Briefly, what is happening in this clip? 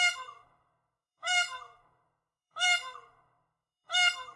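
Peacock calling.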